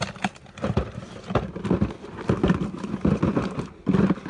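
Taped cardboard shipping case being opened and its flaps pulled back: an irregular run of short knocks, scrapes and rustles of cardboard and packing tape.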